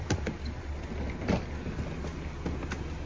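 A car engine idling with a steady low rumble, with several short knocks and clatters from a hard-shell suitcase being handled and lifted at the open tailgate, the loudest about one and a half seconds in.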